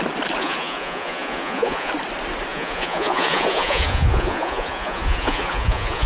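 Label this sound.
creek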